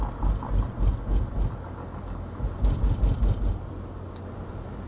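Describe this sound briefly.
Road noise inside a moving car: a steady low rumble from the tyres and engine.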